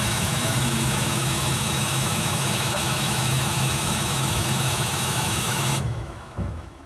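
Bathroom sink faucet running steadily into a filling basin, stopping abruptly about five and a half seconds in.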